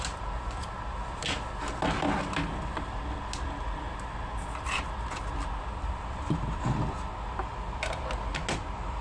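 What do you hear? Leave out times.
Scattered clicks and knocks over a steady electrical hum.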